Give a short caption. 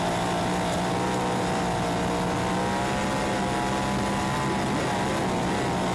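358 sprint car's V8 engine at racing speed, heard from an onboard camera in the cockpit.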